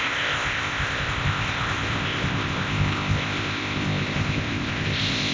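Steady road traffic noise, with a vehicle engine's hum coming up about two seconds in and growing louder around five seconds in.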